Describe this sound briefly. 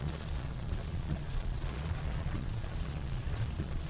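Rain falling on a moving car, heard over a steady low rumble of road and engine noise, with many small drop impacts.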